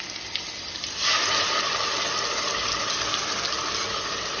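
Oil frying pumpkin pieces in a kadai with a faint sizzle. About a second in, a wet ground masala paste goes into the hot oil and the sizzling jumps to a loud, steady hiss.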